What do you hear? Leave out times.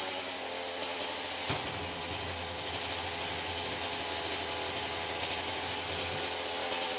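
Loud, irregular bursts of noise.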